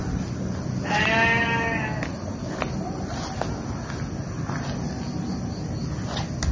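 A goat bleats once, a wavering call lasting about a second, while footsteps crunch and snap through dry leaf litter.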